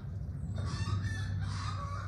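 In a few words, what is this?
bird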